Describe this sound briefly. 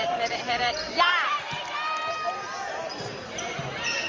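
A basketball bouncing on a hardwood gym floor as players dribble up the court, with voices of players and spectators echoing in the gym.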